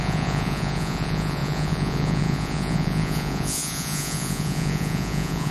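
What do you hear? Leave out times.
Hitachi ZW310 wheel loader's diesel engine running steadily as it works.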